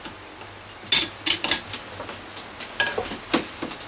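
Irregular sharp clicks and taps of a small knife against hard plastic as the pegs inside a Bose SoundDock are trimmed, the loudest about a second in.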